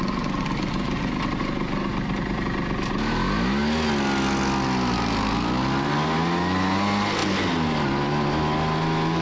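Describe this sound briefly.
1989 Kawasaki B1's single-cylinder two-stroke engine running under the rider, recorded onboard. It holds a steady pitch for most of the time.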